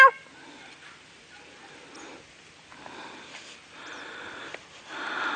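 A single short, loud, high animal cry right at the start, from the farm cat or one of the Great Pyrenees puppies facing her, followed by faint scuffling and a softer rushing noise about five seconds in.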